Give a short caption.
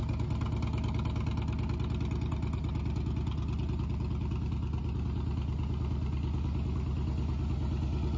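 Harley-Davidson Softail Slim's air-cooled V-twin idling steadily through Vance & Hines slip-on silencers.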